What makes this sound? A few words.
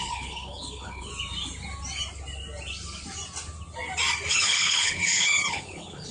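rooster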